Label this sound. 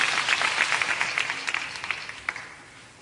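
applause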